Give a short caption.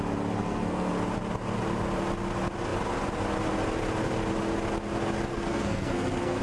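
1999 Ford Mustang GT's 4.6-litre V8, heard from inside the cabin at racing pace, its revs holding and stepping up and down through gear changes.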